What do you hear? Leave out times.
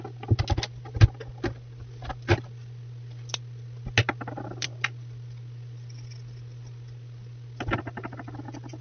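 Milo marker tip scratching and tapping on paper.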